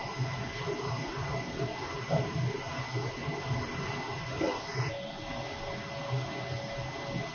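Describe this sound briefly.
UV flatbed printer running a strong print-head cleaning cycle: a steady whooshing machine hum.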